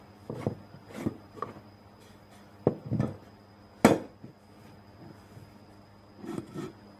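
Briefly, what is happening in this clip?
Metal pipe handled on a workbench: scattered knocks, scrapes and clinks as it is moved, set down and picked up.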